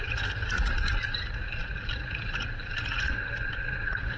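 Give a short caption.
Bicycle ride sound from a bike-mounted camera: wind rumbling on the microphone over a steady hiss, with frequent small clicks and rattling knocks as the bike goes over bumps.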